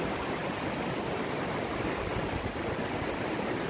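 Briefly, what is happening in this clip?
Steady rushing noise from a geothermal field's steaming fumaroles and hot-spring water, with low wind gusts buffeting the microphone.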